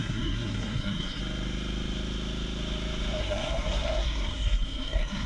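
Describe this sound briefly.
Motorcycle engine running under way on a twisty road, its revs rising and falling through the bends, with wind rushing past the rider's camera.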